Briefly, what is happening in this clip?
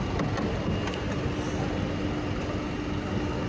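Car engine idling with a steady hum.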